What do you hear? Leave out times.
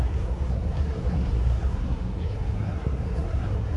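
Volvo B7RLE single-decker bus on the move, heard inside the saloon from the rear seats: a steady low drone of its diesel engine, mixed with road noise.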